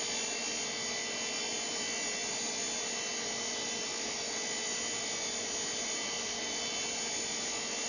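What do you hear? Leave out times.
VAX 4000-100A minicomputer running steadily during its power-on self-test: an even whir of its cooling fans and drives with a constant hum in several pitches.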